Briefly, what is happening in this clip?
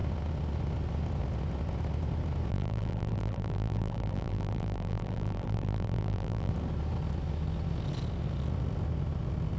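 Tractor engine running at a steady speed while plowing snow, a constant low engine note throughout, with a couple of faint brief clicks.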